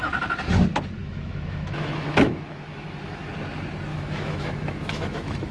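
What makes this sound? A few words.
vehicle engine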